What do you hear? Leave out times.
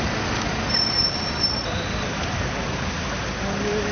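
Busy street ambience.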